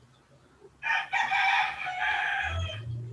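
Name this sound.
fowl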